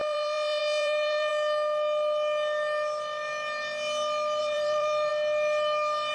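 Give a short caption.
Federal Thunderbolt 1000 outdoor warning siren sounding a steady single-pitched wail at full speed, its loudness swelling and dipping slightly as the rotating horn sweeps around.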